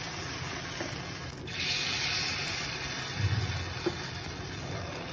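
Appam batter sizzling as it is spooned into the lightly oiled cups of a hot appam pan; the hiss dips briefly and comes back a little louder about one and a half seconds in.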